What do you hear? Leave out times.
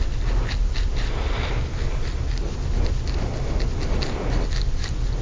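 Fine-tooth comb scratching across a dandruff-flaked scalp through tightly coiled hair: a quick run of short, scratchy strokes that loosen the flakes.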